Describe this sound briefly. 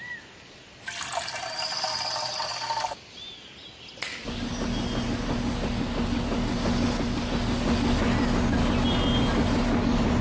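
Short separate spells of water pouring and trickling, with small bird chirps.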